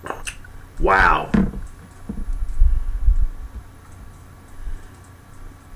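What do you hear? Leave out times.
A man sipping beer from a glass chalice, with low bumps from the glass being handled close to the microphone.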